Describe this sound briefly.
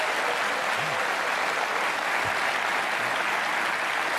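Studio audience applauding.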